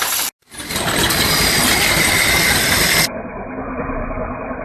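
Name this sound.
wood lathe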